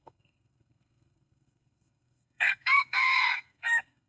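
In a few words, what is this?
red junglefowl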